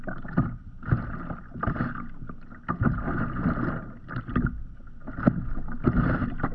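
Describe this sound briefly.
Small sea waves lapping and slapping against the hull of a floating kayak, in irregular splashes close together.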